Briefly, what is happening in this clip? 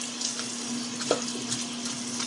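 Bathroom sink tap running.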